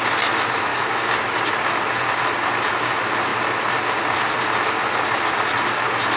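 Soft scratchy rubbing of a scrub sponge worked back and forth over a greasy ceiling fan blade, with a quicker run of strokes near the end.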